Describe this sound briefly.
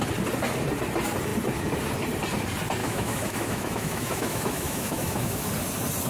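Passenger train running along the track, wheels clattering steadily over the rails, heard through an open carriage door.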